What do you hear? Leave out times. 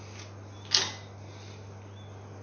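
Pieces of chocolate dropped into a small glass bowl: a few short clicks on the glass.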